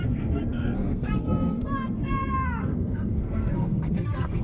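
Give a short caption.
Wind buffeting the camera microphone in a constant low rumble.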